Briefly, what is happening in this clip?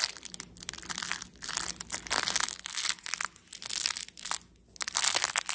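Plush bat baby rattle squeezed and scrunched in the fingers close to the microphone, giving a dense crackling.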